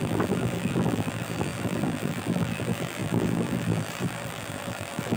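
Grass-mat weaving machine running, a loud continuous clatter of knocks, easing off a little near the end.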